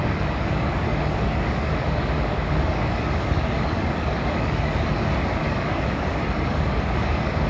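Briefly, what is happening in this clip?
Diesel rail engines idling, a steady low hum that holds one level throughout.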